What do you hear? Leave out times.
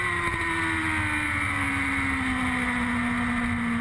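BMW S1000RR superbike's inline-four engine at racing speed, heard from the onboard camera.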